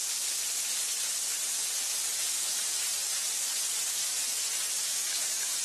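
Heavy downpour: a loud, steady hiss of rain, with water pouring in sheets off a roof edge. A single sharp click comes near the end.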